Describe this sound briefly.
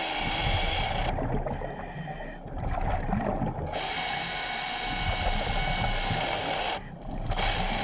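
Hydraulic chainsaw, fed about 4 gallons per minute of oil, running underwater and cutting through a wooden timber: a steady, loud whine.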